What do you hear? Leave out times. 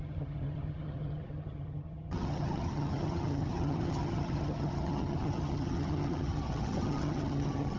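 Willys CJ-2A Jeep engine running at low speed as it crawls over loose rock on ATV tires. The sound changes abruptly between camera angles.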